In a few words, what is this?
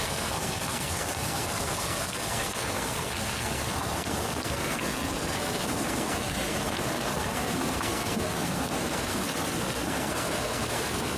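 rain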